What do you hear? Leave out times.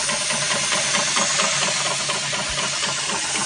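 Early Schoenner toy steam engine running under steam: a fast, even beat of the little engine's strokes over a steady hiss of steam.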